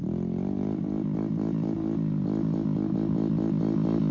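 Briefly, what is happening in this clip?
Small motorcycle engine running and revving as it is ridden, its pitch rising and falling over and over.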